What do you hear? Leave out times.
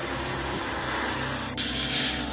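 Steady hissing and scraping of work on rusted steel, including a gas torch flame heating a seized nut on the rusted wheel hub.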